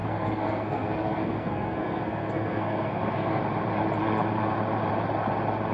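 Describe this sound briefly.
Helicopter hovering at a distance, its rotor and engine a steady, unchanging drone.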